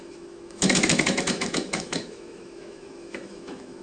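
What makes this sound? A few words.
Stirling engine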